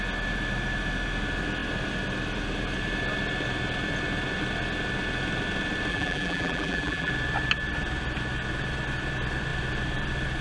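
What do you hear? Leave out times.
Eurocopter EC120 Colibri helicopter in cruise flight, its Turbomeca Arrius turboshaft and rotors making a steady noise with a constant high whine.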